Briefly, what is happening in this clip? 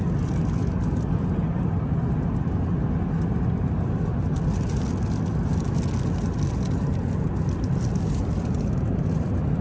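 Steady cabin drone of an Airbus A350-1000 in cruise, engine and airflow noise heard from inside the economy cabin.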